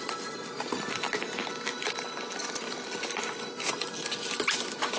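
A cardboard trading-card mega box being handled and torn open, its flaps pulled back: a run of sharp snaps and crackles, with four louder ones spread through the few seconds.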